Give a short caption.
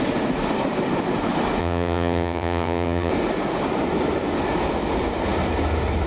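Peppercorn A1 4-6-2 steam locomotive 60163 Tornado passes at speed while accelerating a passenger train.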